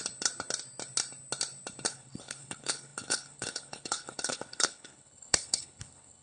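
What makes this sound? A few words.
fingernail tapping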